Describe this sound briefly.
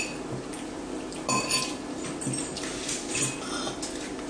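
Metal fork clinking and scraping against a plate while salad is eaten: scattered sharp clicks.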